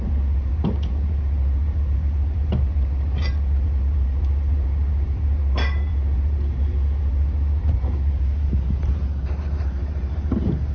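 Several knocks and clanks of an aluminium cylinder head and its stands being handled on a bench, one of them midway a ringing metal clank. Under them runs a steady low hum.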